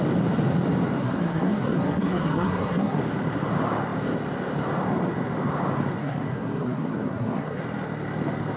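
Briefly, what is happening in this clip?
Small motorcycle engine heard from the rider's helmet camera while riding, under a steady rush of road noise.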